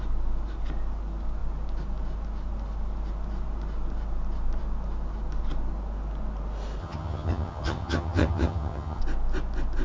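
Graphite pencil scratching across watercolour paper in short sketching strokes, with a quick run of strokes near the end.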